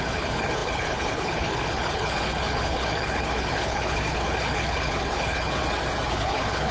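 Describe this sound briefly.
A truck's diesel engine idling steadily, a constant low drone with a faint steady whine over it.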